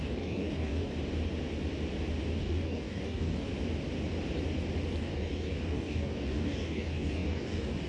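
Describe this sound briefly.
Steady low drone of a Sea Ray Sundancer's Mercruiser 7.4 inboard engine running at slow cruising speed, under a constant hiss of wind and water.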